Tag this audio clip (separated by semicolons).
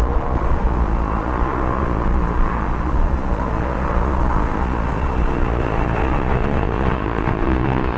england; platform; plane; train; station; bitterne; railway